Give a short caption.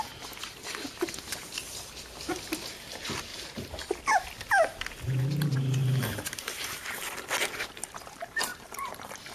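Young beagle puppies, about three weeks old, squeaking and whimpering in quick runs of short high calls, over wet smacking and lapping clicks as they drink milk from a plastic tub.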